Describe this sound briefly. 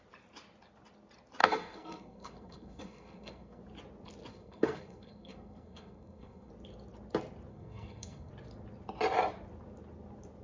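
Close-miked chewing of beef stew, rice and noodles.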